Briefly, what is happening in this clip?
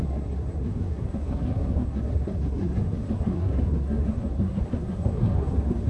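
LMS Black Five two-cylinder 4-6-0 steam locomotive working hard, its rapid exhaust beats growing louder as it approaches.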